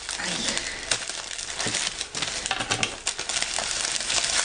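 Shiny orange gift wrap crinkling and rustling as a present is unwrapped by hand, a dense run of small crackles.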